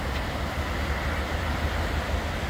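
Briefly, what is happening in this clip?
Steady road traffic noise.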